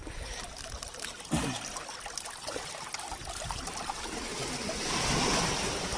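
Sea water washing and trickling among shore rocks, swelling with a passing wash about four and a half seconds in.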